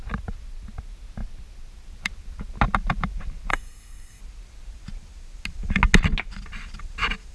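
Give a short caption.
Scraping and shuffling of shoes on a concrete porch, with scattered clicks.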